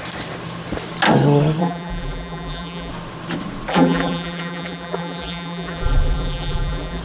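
A spirit level knocking twice on a squared pine log on a bandsaw mill, each a sharp knock with a short ring, with smaller ticks of handling between and a low rumble near the end. A steady high insect trill runs behind.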